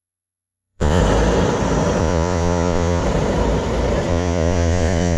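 Heavy construction machinery engines running at idle, a steady rumble that starts abruptly about half a second in.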